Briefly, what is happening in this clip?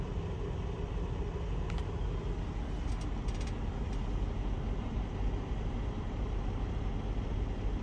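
Steady low rumble of a semi-truck's diesel engine running, heard inside the cab, with a few faint clicks.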